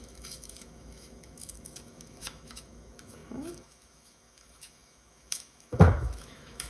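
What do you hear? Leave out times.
Scissors cutting construction paper in a run of short snips.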